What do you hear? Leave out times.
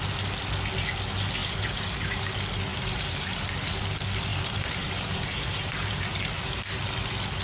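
Diced mushroom sauce simmering with a steady hiss in a non-stick wok.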